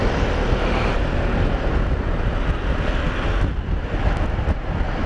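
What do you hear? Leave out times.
Wind rushing over the microphone, mixed with a Yamaha maxi-scooter's engine running while riding through traffic; a steady, loud rumble.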